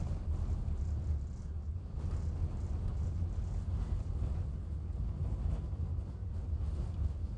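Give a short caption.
KTM-19 tram running between stops, heard from inside the car: a steady low rumble of the wheels on the rails and the running gear, with a few light knocks scattered through it.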